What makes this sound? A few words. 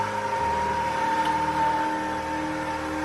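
vacuum cleaner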